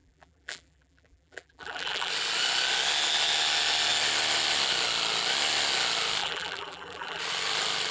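Parkside 20 V cordless jigsaw/sabre saw running unloaded in the air, its motor building up as the speed selector is turned up. A couple of small clicks come first, and the saw starts about one and a half seconds in. Its level dips briefly and comes back up near the end.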